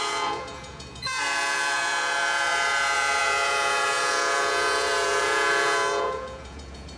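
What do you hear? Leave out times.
Diesel locomotive air horn sounding the grade-crossing signal: two long blasts, one short, and a final long one, over the ringing of the crossing bell. Low locomotive engine rumble is heard before the horn starts and again after it stops.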